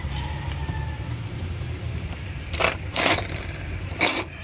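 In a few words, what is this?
shifter linkage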